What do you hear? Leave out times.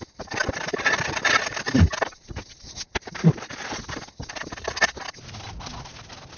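Dry grass and brush crackling and rustling underfoot and by hand as trash is gathered from an overgrown yard.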